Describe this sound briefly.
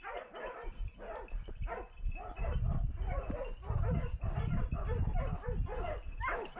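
A pack of hunting dogs barking and yelping without a break, many voices overlapping, as they hold a wild boar at bay in the brush.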